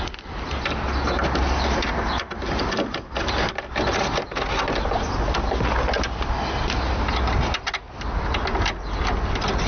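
Irregular clicks, taps and rattles of a hand screwdriver and screws as the top screws of a new L405-style plastic grille are fitted on a Range Rover L322.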